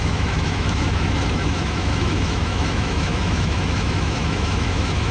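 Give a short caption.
1997 GMC Sierra pickup's engine idling steadily with the hood open, warming up to circulate a radiator flush through the cooling system.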